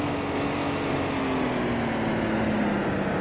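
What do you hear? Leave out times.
Electric RC car's motor and drivetrain whining at a steady pitch.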